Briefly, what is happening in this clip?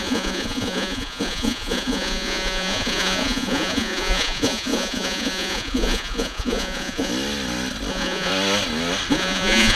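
Enduro dirt bike engine, close to the helmet microphone, revving up and down again and again as the throttle is worked riding off-road up a slope.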